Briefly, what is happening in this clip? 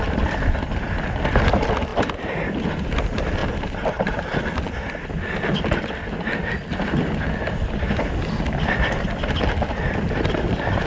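Mountain bike descending a rough dirt forest trail at race pace: a continuous rattle and rumble of tyres, chain and frame over roots and dirt, with frequent sharp knocks from hits.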